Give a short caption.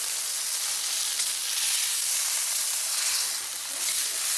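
Canned sardines in tomato sauce sizzling in a hot wok of oil and fried onion, a steady hiss.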